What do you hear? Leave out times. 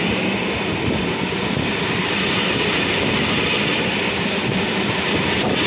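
Trenitalia Rock double-deck electric train rolling slowly past along the platform: a steady rumble of wheels on rail.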